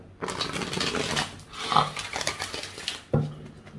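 A tarot deck being shuffled by hand: a dense run of rustling, flicking card sounds lasting about three seconds, with sniffing from the reader's allergies.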